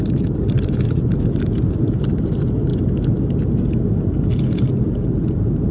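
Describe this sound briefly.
Steady low drone of an airliner cabin in flight, the jet engine and airflow noise heard from a passenger seat.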